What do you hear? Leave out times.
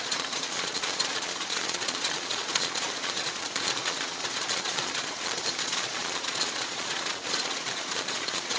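Heavy rain falling steadily on a large corrugated metal roof, a dense, even patter.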